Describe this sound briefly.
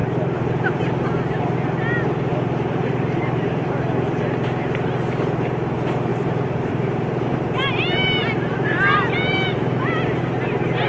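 Distant, indistinct shouts and calls from players and coaches on a soccer field, coming in short scattered bursts, over a steady low mechanical hum.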